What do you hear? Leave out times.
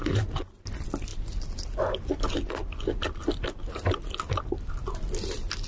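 Close-miked crunching and chewing as crispy fried food is bitten into again and again, with sharp crackly bites in quick succession, broken by a few short silent gaps.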